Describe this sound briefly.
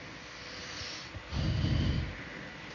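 A person's breath on a close microphone.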